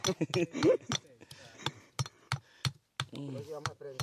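A small hammer striking a stone over and over, chipping out a hole in the rock: a steady run of sharp taps, about three a second.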